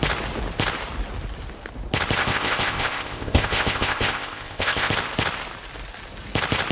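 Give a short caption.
A thunderstorm.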